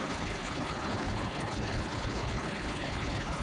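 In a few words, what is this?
ambient noise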